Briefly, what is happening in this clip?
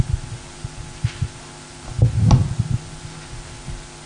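Handling noise from live handheld microphones being put away: a series of low thumps and rubs.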